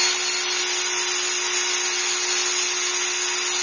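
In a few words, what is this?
knife sharpener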